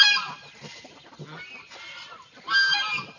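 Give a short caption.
Chickens clucking and squawking.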